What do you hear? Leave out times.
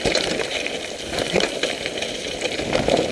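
Mountain bike rolling down a loose slate-gravel trail: a faint crunch and rattle of tyres over stones, with scattered clicks and knocks.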